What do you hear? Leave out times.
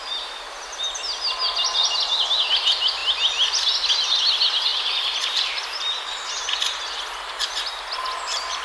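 Dawn chorus: several songbirds singing at once, with overlapping fast trills and chirps that never stop. A faint steady hum of distant urban traffic runs underneath.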